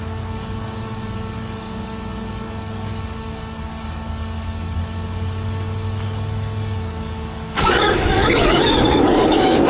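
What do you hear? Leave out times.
Electric motor and drivetrain of a Traxxas Slash 2WD RC short-course truck.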